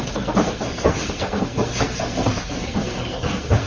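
Soft, irregular footfalls of children running barefoot on hallway carpet, over a low steady hum.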